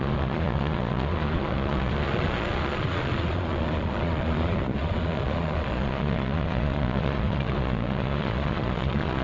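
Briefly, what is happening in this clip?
Loud, steady engine and road noise heard from inside the cab of a moving truck: a continuous rumble, with a faint high whine that comes and goes several times.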